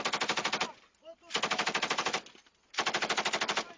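Belt-fed light machine gun fired from inside a vehicle's cabin in three short bursts of rapid, evenly spaced automatic fire, each under a second long, with brief pauses between them.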